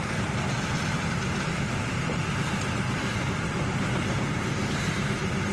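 Vintage passenger carriages of a heritage train rolling past, a steady rumble of the wheels on the rails.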